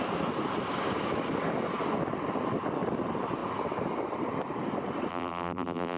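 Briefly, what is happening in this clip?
Wind buffeting the microphone over the steady rumble of passing highway traffic.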